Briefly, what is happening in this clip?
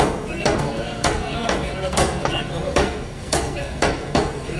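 A cleaver chopping chicken into pieces on a wooden block.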